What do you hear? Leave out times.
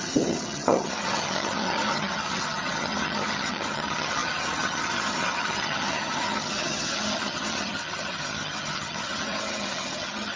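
Bandsaw running and cutting a curve through a thick wooden slab.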